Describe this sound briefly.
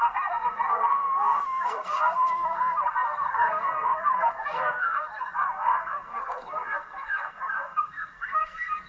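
A pack of deer hounds baying on the trail of a deer, many short overlapping cries going on and on.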